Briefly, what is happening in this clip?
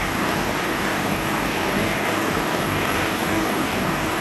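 Steady mechanical hum and whir of a Mark Andy 2200 flexo label press running on the print floor.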